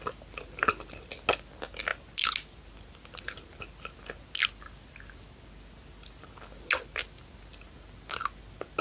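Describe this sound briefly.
Close-miked eating sounds of a thick brown paste mixed with ulo (calabash clay), eaten off the fingers.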